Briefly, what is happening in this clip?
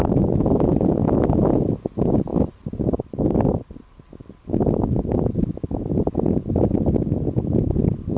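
Gusty wind buffeting the camera microphone: a loud, low rumble that rises and falls, dropping away briefly a few times between gusts.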